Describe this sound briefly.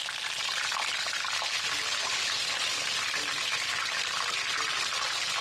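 Battered shrimp deep-frying in hot oil in a wok: a steady sizzle full of fine crackles.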